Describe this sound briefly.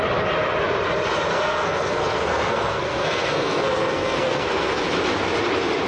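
Jet engines of landing cargo airliners.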